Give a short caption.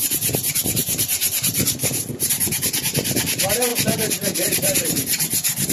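Sandpaper scraping back and forth in quick strokes over the rusted rotor (armature) of a starter motor, scouring off rust and dirt.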